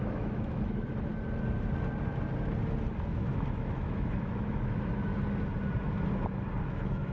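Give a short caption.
Dodge Challenger R/T's 5.7-litre HEMI V8 heard from inside the cabin while driving, a steady engine drone that slowly climbs in pitch.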